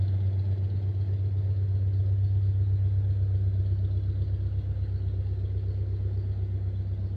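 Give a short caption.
Narrowboat engine running steadily at low cruising revs, a constant low hum that gradually gets quieter.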